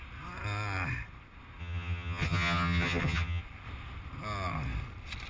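A person's voice calling out in several drawn-out, rising-and-falling calls over wind rumble on the microphone, with a few sharp clicks about two seconds in, where the calls are loudest.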